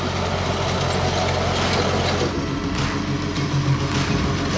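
Large farm tractor's diesel engine running steadily during field work. Its note shifts about halfway through.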